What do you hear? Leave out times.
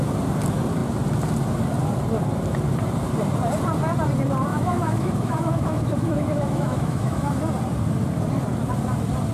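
Steady low rumble of vehicle engines.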